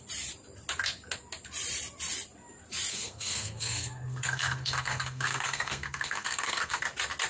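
Aerosol spray paint can hissing in short bursts of about half a second, then the can being shaken, its mixing ball rattling rapidly for the last few seconds.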